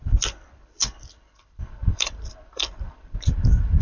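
Close-miked mouth sounds of a person chewing, with about four sharp wet mouth clicks. Near the end comes a longer, fuller stretch as a soft bread bun is bitten into and chewed.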